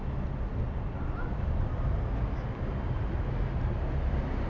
Sint-Jans-Molenbeek, Belgium - Avenue Roovere
Just behind the building the sounds of the 'carrefour' are dimmed, easier to hear the quiet presence of people walking by.